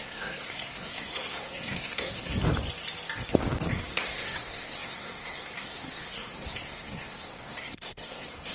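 Green chillies and curry leaves deep-frying in hot oil in a steel pan: a steady sizzle, with a slotted spoon stirring and knocking against the pan a couple of times about two and a half to three and a half seconds in.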